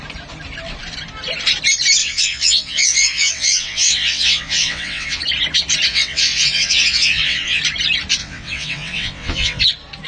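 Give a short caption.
Hand-fed baby parrot chirping rapidly and insistently in long high-pitched runs with short pauses, the begging calls typical of a chick being hand-reared.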